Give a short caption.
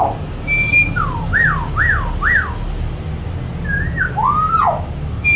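Common hill myna whistling a run of swooping notes that slide down and up in pitch.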